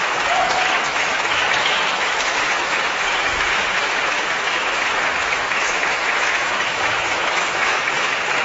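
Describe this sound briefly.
Concert hall audience applauding, a steady, even clapping that slowly dies away.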